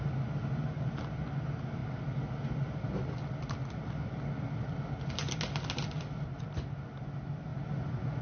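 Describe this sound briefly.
Kitchen cooking sounds: light clicks and clatter of utensils in several short clusters over a steady low hum.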